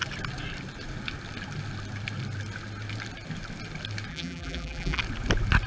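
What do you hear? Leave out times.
Underwater ambience picked up by a camera: a steady low hum.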